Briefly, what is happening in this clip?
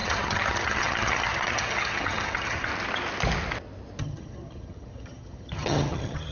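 Table tennis ball ticking back and forth off the bats and the table in quick rallies, echoing in a large hall.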